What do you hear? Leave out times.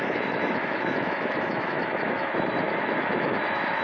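Boeing 767-300ER's General Electric CF6-80C2 turbofans running at idle as the airliner taxis slowly onto its stand: a steady high whine over a broad rumble.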